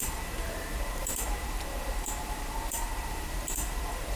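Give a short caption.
Computer mouse clicking.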